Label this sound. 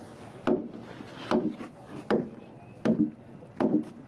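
wooden mallet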